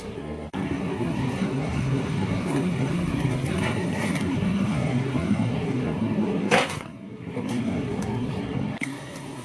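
Wire shopping cart rattling and rumbling as it is pushed across a store's hard floor. The sound is loudest through the middle and breaks off abruptly about eight and a half seconds in.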